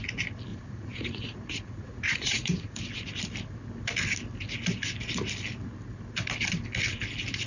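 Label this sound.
router spindle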